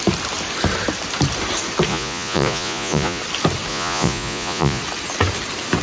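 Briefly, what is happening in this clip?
Footsteps climbing wooden treehouse stairs.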